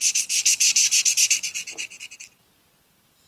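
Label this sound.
marker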